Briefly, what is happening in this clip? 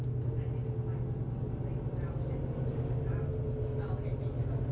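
Cummins ISL diesel engine of a 2008 New Flyer D35LF transit bus heard from inside the cabin, very rumbly, pulling away and cruising, its pitch rising and falling as the Allison automatic works through the gears.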